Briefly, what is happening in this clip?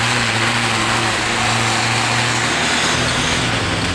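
Tractor engines running and revving, their pitch stepping up and down.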